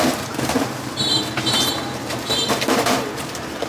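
Baguettes being shuffled and knocked about in a stainless-steel bread tray, giving a few sharp knocks, the loudest about two and a half seconds in. A bird chirps three times, short and high, in the middle.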